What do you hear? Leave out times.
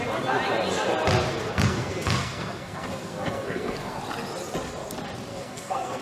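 A basketball bouncing several times on a wooden hall floor, among indistinct shouting voices in a large, reverberant sports hall.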